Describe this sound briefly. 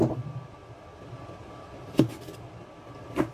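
A cleaver chopping boiled okra on a metal cutting tray, the blade knocking against the metal.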